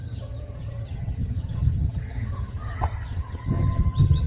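A small wild bird chirping in a fast run of short, high-pitched notes during the second half, over faint calls from the farmyard chickens. A low rumble underneath grows louder toward the end.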